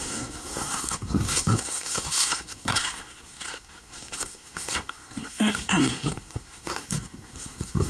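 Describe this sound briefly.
Hands folding and creasing a sheet of copy paper on a table: irregular paper rustling and crinkling with short crisp clicks and rubs as the folds are pressed flat.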